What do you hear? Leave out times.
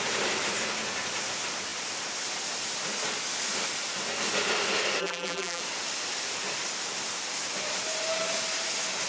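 Garratt steam locomotive No. 138 hissing steam and exhausting in irregular, uneven bursts as it pulls away slowly; the wheels are slipping for lack of grip on damp rails.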